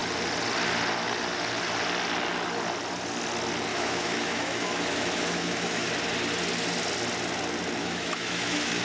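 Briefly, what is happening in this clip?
Zeppelin NT airship's propeller-driven piston engines running steadily close by.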